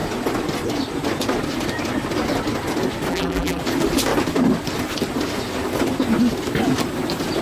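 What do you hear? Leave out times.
Plastic mahjong tiles clicking against each other and the table as they are drawn from the wall and set down, in irregular single clicks over a steady low hum.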